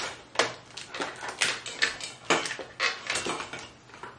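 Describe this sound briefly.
Whole cooked Dungeness crab shells being cracked and pried apart by hand, giving an irregular string of sharp cracks and clicks.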